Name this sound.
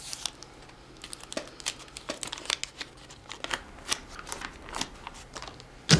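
paper money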